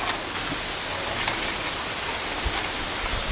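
Steady wind noise on the microphone outdoors, with a few faint clicks and low thumps in the second half.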